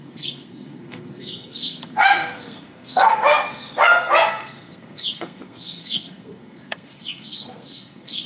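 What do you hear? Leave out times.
Dog yapping.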